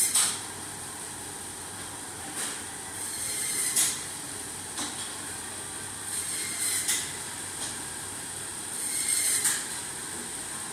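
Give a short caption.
Meat band saw running with a steady whine.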